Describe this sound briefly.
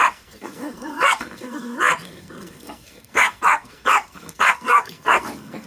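Small sheepdog yapping repeatedly in short, sharp, high-pitched barks, coming in quick runs with brief lulls between them.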